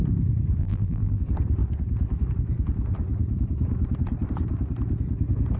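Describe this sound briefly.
Dirt bike engine running under way on a rough trail, its revs rising and falling with the throttle, with light rattling and knocks from the bike over the bumps.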